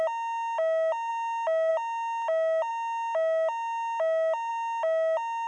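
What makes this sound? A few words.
siren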